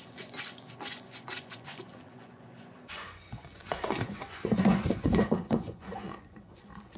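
Wet squishing of raw chicken pieces being tossed by hand in a herb marinade in a glass bowl, then a cluster of knocks and thuds as a plastic lid is pressed onto the glass bowl, loudest about five seconds in.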